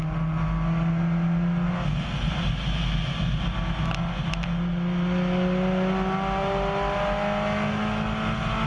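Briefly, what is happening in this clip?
Subaru rally car's flat-four engine heard from inside the cabin, pulling hard on a gravel road, its pitch climbing under acceleration and dropping sharply at each upshift several times. Under it runs the steady hiss and rattle of gravel under the tyres.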